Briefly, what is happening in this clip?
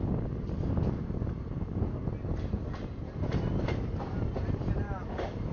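Passenger train coach running along the track: a steady rumble with the clatter of wheels on the rails, and voices in the background.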